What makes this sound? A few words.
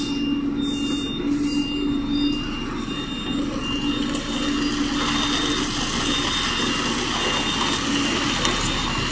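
reversing alarm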